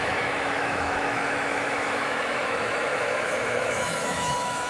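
Electric miter saw running steadily, its spinning blade cutting through wood.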